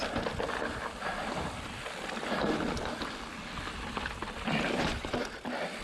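Fezzari La Sal Peak mountain bike rolling over a rocky dirt trail: tyres crunching on gravel and rock, with the frame and drivetrain knocking and rattling over bumps. Wind buffets the microphone, with louder swells twice in the second half.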